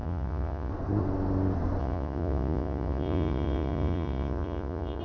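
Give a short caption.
Kawasaki ZX-10R's inline-four engine under way at low speed in traffic, its pitch climbing as it pulls and dropping at each gear change, several times over.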